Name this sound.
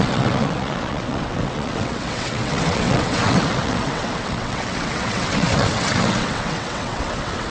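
sea waves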